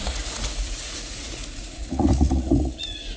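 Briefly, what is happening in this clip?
Tall dry prairie grass swishing and rustling against legs and clothing as people walk through it.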